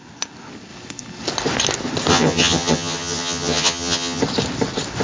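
Small ultralight canister stove being screwed by hand onto a threaded gas canister valve: a run of light clicks and ticks from the metal parts, starting about a second in.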